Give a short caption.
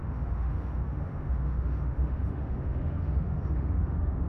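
Steady low rumble of city traffic in the background.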